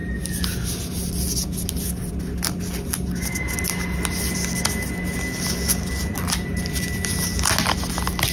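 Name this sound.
plastic film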